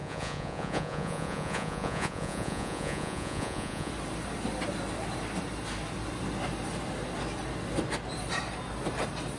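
Stator coil-winding machine running, its spinning flyer arm laying copper wire onto a ceiling-fan stator: a steady mechanical whir with scattered clicks and ticks, and a low hum that stops about two and a half seconds in.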